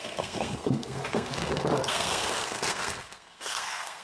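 Plastic wrapping crinkling and rustling as it is pulled off a robot vacuum's docking station, with a couple of knocks as it is handled.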